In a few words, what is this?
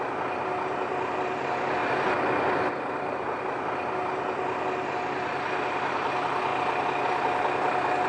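diesel railcar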